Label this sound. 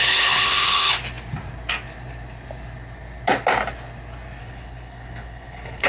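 cordless screwdriver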